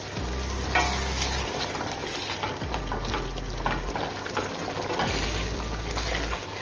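Wooden spatula stirring chicken curry gravy in a stainless steel pot, with repeated scrapes against the metal, over the sizzle of the simmering gravy as freshly poured coconut milk is mixed in.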